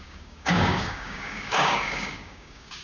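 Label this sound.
shed gate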